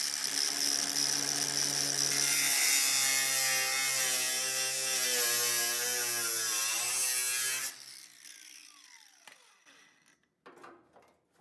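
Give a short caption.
Angle grinder with a thin cut-off wheel cutting through the rusty sheet steel of a VW Beetle's door hinge pillar, in two long runs of steady high-pitched whine that wavers as the wheel bites.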